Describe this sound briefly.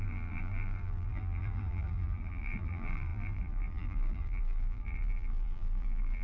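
ATV engines running close by.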